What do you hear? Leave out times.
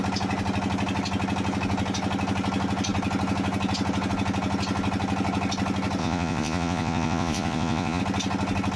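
Petter 25 HP tubewell diesel engine running steadily at a constant speed.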